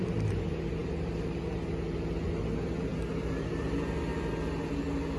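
Front-loader garbage truck with a Heil Half/Pack Freedom body, its diesel engine running steadily while stopped at a recycling dumpster.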